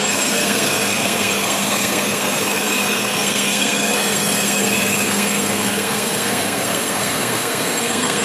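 Small 2200KV brushless RC motor spinning a 5x3 propeller as a personal fan, running at a steady speed: an even rush of blown air with a faint steady whir.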